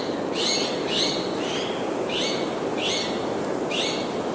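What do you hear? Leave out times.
Steady rush of wind through pine trees and grass.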